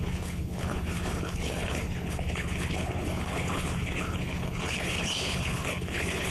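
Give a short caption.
Thin plastic bag crinkling as wheat flour is shaken out of it into a plastic bowl, over a steady low hum.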